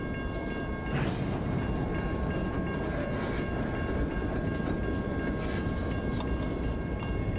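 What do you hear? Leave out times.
Freight train of loaded gondola cars rolling past close by: a steady rumble and clatter of steel wheels on the rails, with a high, steady squeal ringing over it throughout.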